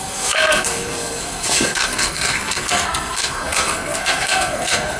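A short, loud sound about half a second in, then a run of light clicks and clatters as matchboxes and a wooden stick are picked up off concrete.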